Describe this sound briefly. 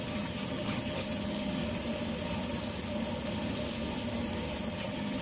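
Chopped green vegetables sizzling steadily as they fry in a nonstick frying pan.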